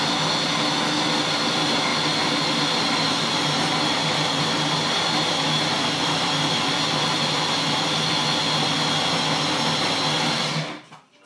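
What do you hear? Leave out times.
Small electric food processor running, chopping paprika, onion, garlic and stem ginger into a purée, a loud racket.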